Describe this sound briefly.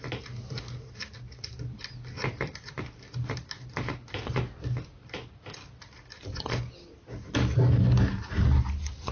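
Hands handling and fitting parts on a small plastic cordless mini chainsaw: a run of small plastic clicks and taps, with a few louder knocks.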